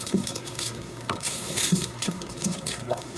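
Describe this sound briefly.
Light clicks and knocks from a plastic turtle-food jar being handled at a turtle tank.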